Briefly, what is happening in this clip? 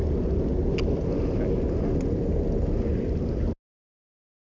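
Wind buffeting an action camera's microphone.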